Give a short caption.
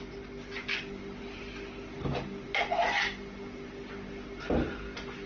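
Dough being spread and pressed into a metal baking tray: scattered scrapes and light clicks of utensils on the tray.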